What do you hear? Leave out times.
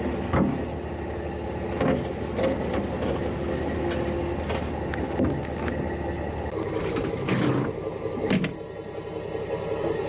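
Heavy diesel engine running at a steady speed.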